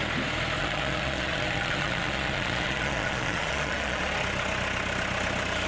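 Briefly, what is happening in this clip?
A 1979 John Deere 410 backhoe's 219DT four-cylinder diesel engine running steadily, its low note shifting a few times.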